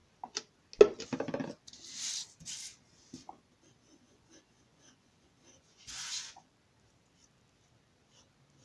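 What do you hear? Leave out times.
Handling noise on a desk as a cup used as a circle template is lifted away and the sheet of drawing paper is moved.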